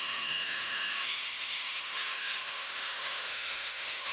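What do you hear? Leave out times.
Electric cutter machine cutting wire mesh: a high motor whine that sags under load and picks up again.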